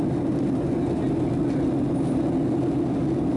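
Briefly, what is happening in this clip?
Steady cabin noise of a passenger airliner in flight: engine and airflow drone, a loud, unchanging low hum.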